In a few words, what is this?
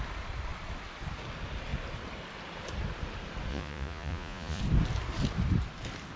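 wind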